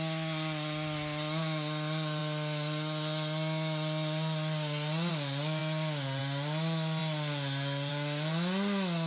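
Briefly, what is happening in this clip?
Gas chainsaw running at high speed while cutting into the trunk of a large walnut tree, its pitch dipping and recovering a few times as the bar loads in the wood.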